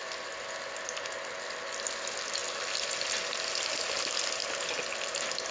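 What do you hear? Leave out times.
Eggs and tomato rings frying in oil in a stainless steel wok: a steady sizzle full of rapid, fine crackling pops, over a faint steady hum.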